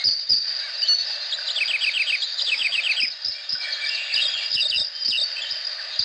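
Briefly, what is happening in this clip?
Tropical rainforest chorus.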